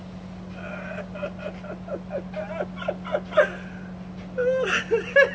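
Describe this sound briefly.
A few faint clicks as a small homemade explosive blast dies away.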